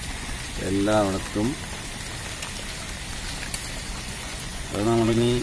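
A man's voice in two short phrases over a steady faint hiss with scattered soft clicks.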